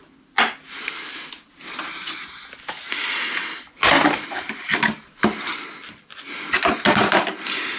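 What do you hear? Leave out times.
Hand tools and metal parts being rummaged through and handled: irregular clanks, knocks and thunks, some in quick clattering clusters with a short metallic ring, separated by quiet gaps.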